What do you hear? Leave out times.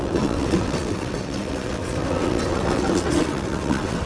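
A pair of diesel-electric freight locomotives passing close by at low speed, engines running as they pull a loaded grain train, with the wheels clattering over the rails.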